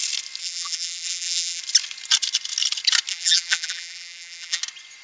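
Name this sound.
paper wrapping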